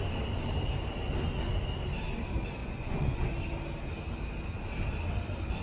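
R160 subway car rolling into a station platform and slowing, with a steady low rumble, a thin high squeal held throughout and a few faint clicks.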